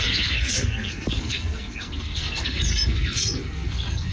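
Small cage birds in an aviary chirping: scattered short, high chirps from several finches overlapping, with a low rumble underneath.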